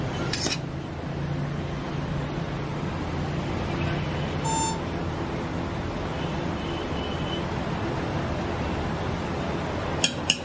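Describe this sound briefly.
Metal ladle and spoon clinking against a large aluminium cooking pot and plate while rice is served, over a steady low background rumble. A few single clinks.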